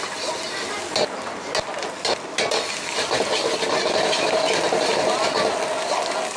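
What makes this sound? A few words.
wok stir-frying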